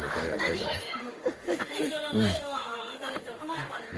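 People talking, with a man's voice close to the microphone.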